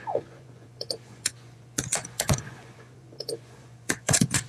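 Typing on a computer keyboard in short runs of keystrokes: a few isolated clicks, a quick group of about four strokes about two seconds in, and a faster run of keys near the end.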